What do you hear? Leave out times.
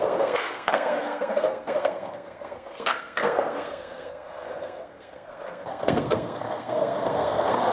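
Skateboard wheels rolling over skatepark ramps, in several spells, broken by many sharp clacks of the board hitting the ramp and ground.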